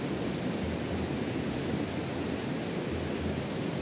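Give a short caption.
A motorcycle rides past on a gravel track.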